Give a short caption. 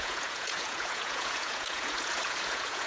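A shallow river flowing over a gravel bed: a steady, fairly faint rush of moving water, with a few small clicks.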